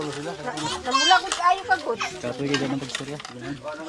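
Overlapping chatter of several people's voices talking over one another, with no single clear speaker.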